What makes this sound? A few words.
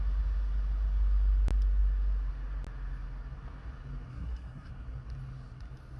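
rumble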